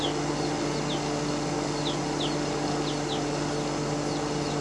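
Steady hum of the air blower feeding a charcoal forge fire, with about eight short falling chirps of small birds or chicks scattered across it.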